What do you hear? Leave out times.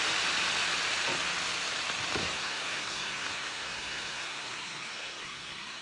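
Water poured into a hot, oiled skillet of halved Brussels sprouts, setting off a loud sizzle and hiss of steam that slowly fades.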